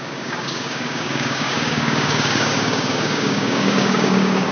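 Small motorcycle engine running as the bike rides past close by, growing louder to a peak about four seconds in and then easing off.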